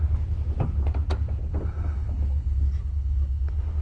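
A steady low hum, with a few scattered sharp metal clicks as a striker disc on a side-by-side shotgun's sidelock action is screwed tight with a hand tool in a bench vise.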